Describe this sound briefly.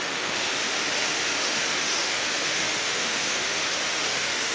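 Steady rush of river rapids pouring over rocks at a waterfall, an even, unbroken noise.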